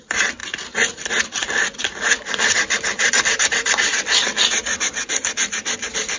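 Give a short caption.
Wood lathe running with a flat file scraping the spinning wooden vessel.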